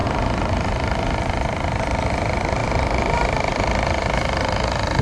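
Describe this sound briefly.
A small motor's steady whine, held at several even pitches over a low rumble of wind on the microphone.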